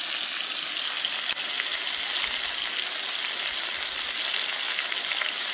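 Chicken breasts frying in oil in a cast iron skillet: a steady sizzling hiss with small crackles, and one sharp pop about one and a half seconds in.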